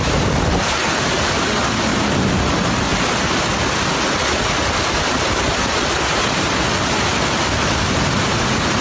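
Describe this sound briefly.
Muddy flash-flood torrent rushing through a street: a loud, steady rush of water.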